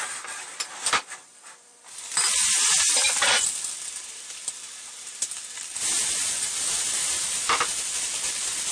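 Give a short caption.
Hot oil in a wok sizzling as diced shiitake mushrooms, carrots and peas are stir-fried with a metal spatula scraping and tossing them.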